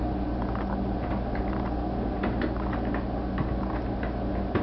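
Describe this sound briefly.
Stomach gurgling: irregular small pops and squelches over a steady low hum, which the uploader puts down to a stomach ulcer.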